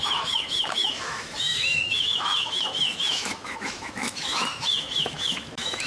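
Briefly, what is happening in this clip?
Raw tilapia being cut on a boti blade: sharp clicks and scrapes as the blade goes through scales and bone. Over it come several runs of short high chirps, five or six quick notes at a time, from a small bird or chick.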